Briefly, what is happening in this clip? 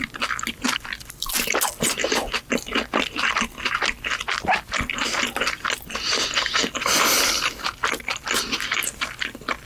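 Close-miked crunchy chewing of a mouthful of shredded cabbage salad.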